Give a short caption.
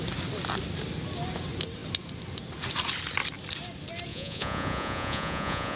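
Scattered sharp crackles and twig snaps from a small smoking kindling fire being tended by hand.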